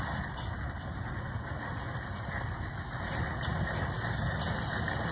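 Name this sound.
kayak trolley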